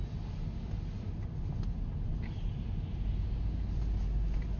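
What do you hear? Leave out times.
Low, steady road rumble of a car driving slowly in traffic, heard from inside the cabin.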